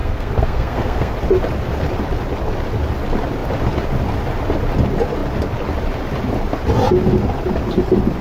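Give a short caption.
Wood fire burning in an open clay hearth.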